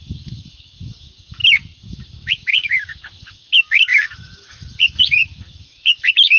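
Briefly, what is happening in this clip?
Red-whiskered bulbul giving agitated 'ché' scolding calls.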